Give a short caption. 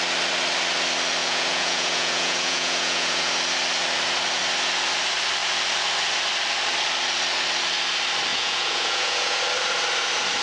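Piper Warrior II's four-cylinder Lycoming O-320 engine and propeller running at climb power just after takeoff, heard inside the cabin as a steady drone with a constant hum of several tones over a thick rushing noise.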